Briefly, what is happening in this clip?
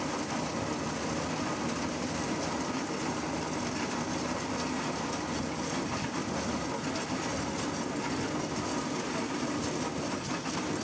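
Steam road engine on the move along a lane, heard from aboard the road train behind it: a loud, steady mix of engine running noise and rattling wheels on the road.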